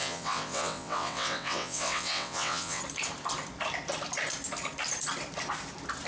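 Dogs working with their mouths: quick, irregular wet clicks and smacks, several a second, from a German Shepherd puppy at a stainless steel bowl and a Labrador mouthing a toy.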